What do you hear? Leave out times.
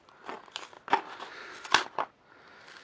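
Packaging of a wooden toy train engine being opened by hand: irregular crinkling, rustling and tearing with many small clicks.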